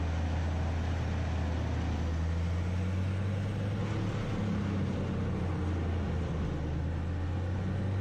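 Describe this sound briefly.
Bandit wood chipper's diesel engine running steadily at high speed while tree limbs are fed in and chipped, the engine note dipping slightly and recovering a few times as it takes load.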